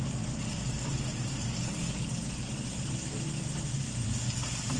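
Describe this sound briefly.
A steady low mechanical hum, with the faint sizzle and scraping of chicken gizzards being stir-fried in a frying pan with a wooden spatula.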